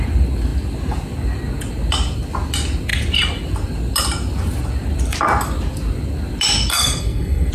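Scattered clinks of a spoon against a bowl, the loudest two coming close together about two-thirds of the way through.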